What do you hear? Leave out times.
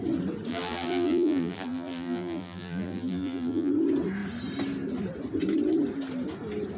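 A flock of domestic pigeons cooing, many low coos overlapping one after another, each rising and falling.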